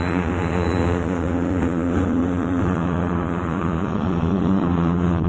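Steady wind noise on the microphone and road traffic noise while riding on a moving two-wheeler along a busy highway, with the engines of trucks and motorbikes going by.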